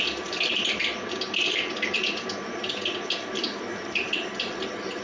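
Hands squeezing and rolling a wet, gram-flour-bound chicken mince paste into balls in a stainless steel bowl: irregular squelching and sticky smacking sounds.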